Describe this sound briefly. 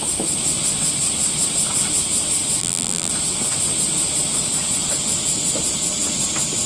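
Shrill, high-pitched chorus of summer insects, pulsing rapidly.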